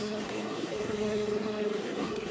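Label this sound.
ski lift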